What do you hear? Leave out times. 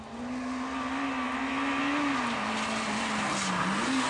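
Rally car approaching at speed and passing close by, its engine note rising and dipping with throttle and gear changes over a hiss of tyres on wet asphalt.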